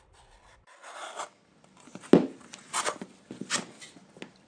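Wooden Craftool strap cutter's blade drawn through veg-tan leather, a rasping cut about a second in. A sharp knock and several short scraping strokes of the leather follow.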